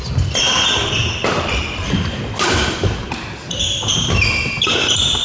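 Badminton rally: three sharp racket strikes on the shuttlecock about two seconds apart, with sports shoes squeaking and thudding on the wooden gym floor between the hits.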